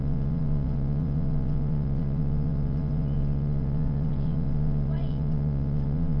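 Loud, steady electrical hum made of several fixed tones, unchanging throughout, with faint bits of a voice underneath.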